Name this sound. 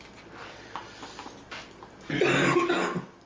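cough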